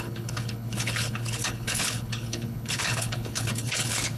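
Hand-pushed wheel hoe being pushed through stony soil, its metal wheel and cultivator tines clinking and rattling irregularly.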